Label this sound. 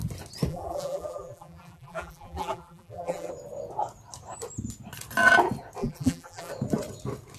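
dog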